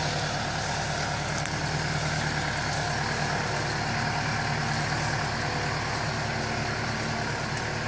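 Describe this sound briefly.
LS 47-horsepower compact tractor with loader and backhoe driving slowly, its diesel engine running steadily.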